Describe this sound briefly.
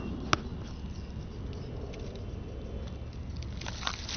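Squirrel nibbling and rummaging at a plastic bag of food close to the microphone.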